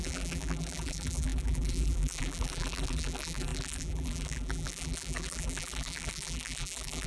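Small resealable plastic bag crinkling and crackling in irregular bursts as it is handled and opened to get at the pawns inside.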